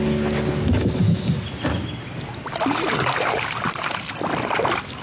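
Small splashes and knocks at a kayak's side as a hooked fish is brought in, with irregular crackling of water from about the middle onward.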